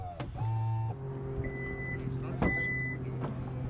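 Steady low electric hum inside a car cabin, with a few sharp clicks and two short high beeps in the middle, after a brief falling whirr at the start.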